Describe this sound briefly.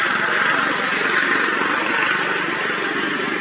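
Steady outdoor background noise.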